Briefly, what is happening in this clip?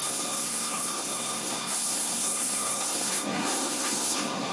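Sandpaper pressed against a large wooden turning spinning on a lathe: a steady hissing rasp over the lathe's running hum, starting suddenly at the outset.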